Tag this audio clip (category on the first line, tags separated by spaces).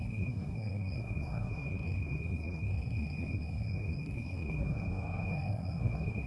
Soundscapes > Nature
Ambience Barking Crickets Dogs Farm Night Owl Portugal Rural Summer